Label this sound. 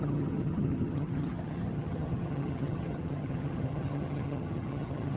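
car interior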